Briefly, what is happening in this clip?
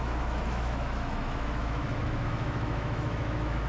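Universal U650 tractor's diesel engine running steadily, its note sinking briefly a couple of times.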